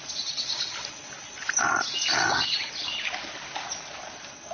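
Steady high-pitched insect chorus from the creek woods, broken about two seconds in by two short, louder noises half a second apart.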